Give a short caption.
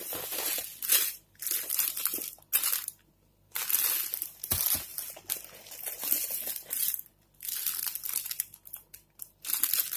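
Plastic wrappers of Indomie instant noodle packets crinkling as they are handled and lifted out of a bag, in many short bursts with brief pauses between.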